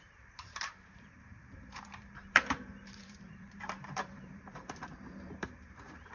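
Scattered light clicks and taps of plastic cases and craft supplies being handled and set down on a tabletop, with the sharpest click about two and a half seconds in.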